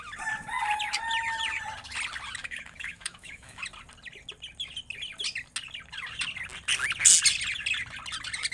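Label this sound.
budgerigar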